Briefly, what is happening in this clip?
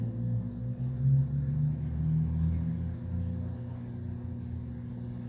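A steady electrical or machine hum.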